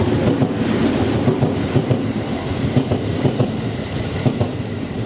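JR Central 373 series electric train running through a station at speed: a steady rumble with wheels clacking over the rail joints. It eases off slightly toward the end as the last cars go by.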